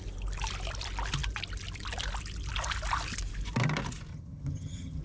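Water splashing and trickling in irregular small splashes, with one louder sudden impact about three and a half seconds in.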